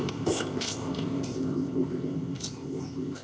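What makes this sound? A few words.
room murmur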